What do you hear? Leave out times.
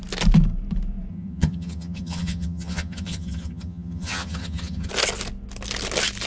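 A foil 2018 Prizm football card pack being torn open and crinkled.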